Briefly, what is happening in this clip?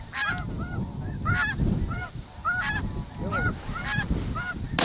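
A flock of snow geese calling overhead.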